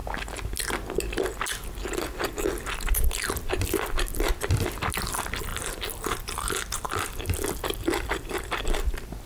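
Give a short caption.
Close-miked eating: masala chicken bitten off the bone and chewed, with many irregular sharp mouth clicks and smacks.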